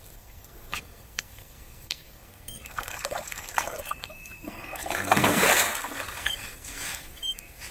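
A hooked carp thrashing at the surface in the shallow margin, splashing the water, loudest about five and a half seconds in. Scattered light clicks and knocks around it.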